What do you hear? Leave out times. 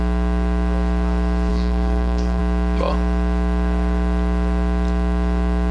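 Steady electrical mains hum, buzzy with many evenly spaced overtones.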